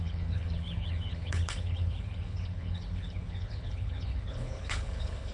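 Small birds chirping in quick, irregular calls over a low steady hum. Sharp snaps cut through: two close together about one and a half seconds in, and one more about four and a half seconds in.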